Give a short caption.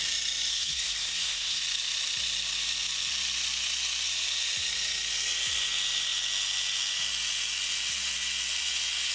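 Auldey Ray Stinger mini 4WD car's small electric motor and gear drive running flat out while the car is held in the hand: a steady high whine with a hissy, rattly edge. It sounds a bit rough.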